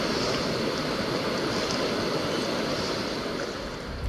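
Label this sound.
river rapids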